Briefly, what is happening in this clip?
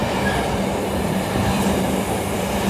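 Container freight train passing close by.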